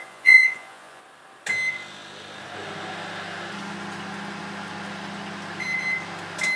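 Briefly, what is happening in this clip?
Microwave oven being set: a quick run of keypad beeps for the cooking time, a click.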